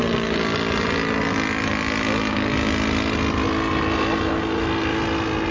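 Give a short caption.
Engine and propeller of a 1:5 scale SAI KZ II radio-controlled model airplane running steadily in flight.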